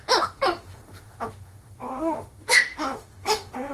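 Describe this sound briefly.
A small puppy barking in many quick, high-pitched yips at its own reflection in a mirror.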